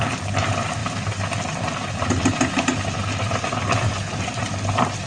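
Broth bubbling at a boil in a stainless steel pot while rice noodles are stirred through it with tongs, with a few light clicks and sloshes from the stirring.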